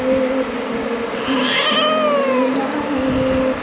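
A domestic cat making a low, drawn-out moaning call, with a higher yowl that slides down in pitch about one and a half seconds in. This is the warning vocalising of an irritated cat that does not want to be picked up.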